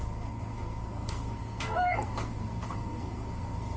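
A one-week-old Bordoodle puppy gives a single short, high squeak that rises and falls in pitch, about one and a half seconds in.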